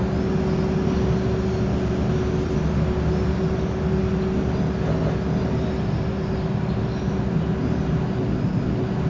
Ben Yehuda Street while demolishing a building from a balcony in the 3rd floor.
recorder by zoom f1. friday noon.